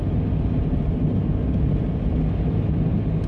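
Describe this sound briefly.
Car driving at steady speed: a constant low rumble of road and engine noise.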